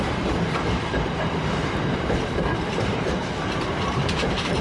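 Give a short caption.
Diesel container freight train passing close.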